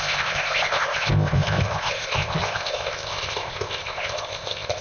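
Water poured in a steady stream into a stainless-steel wok, splashing on the pan's bottom as it fills, with a few low thumps between about one and three seconds in.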